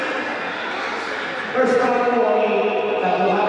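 Spectators' voices calling out in long, drawn-out shouts in a large sports hall, with a louder call starting about one and a half seconds in.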